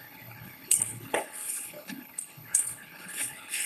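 A few light clinks and taps of a steel spoon against the bowl and a container as salt is spooned into dry gram flour.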